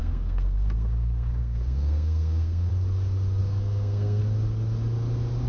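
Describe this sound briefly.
Car engine pulling under acceleration.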